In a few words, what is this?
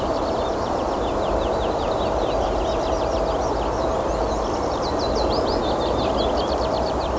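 songbird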